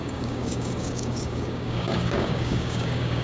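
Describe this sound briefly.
Raw pork belly being prepared by hand: a knife slicing through the meat and gloved hands rubbing herb stuffing into it, with wet squishing and scraping. A few sharp knocks stand out.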